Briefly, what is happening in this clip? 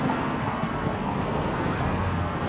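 Diesel engine of a Seagrave Marauder II fire engine running loud and close as the rig pulls out and drives past on a call.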